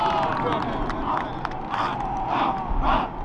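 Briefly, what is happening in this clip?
A football team huddled together, many players shouting and hyping each other up in a loud group cry.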